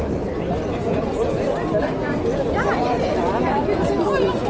Festive atmosphere along the canal. People drink by the water and are happy to be together.